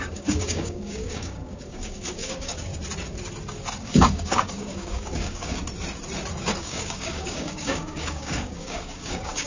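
Steel trowel scraping and raking through a bed of sand-cement mortar on a concrete slab: a run of short rasping strokes, with a couple of louder scrapes about three and a half seconds in.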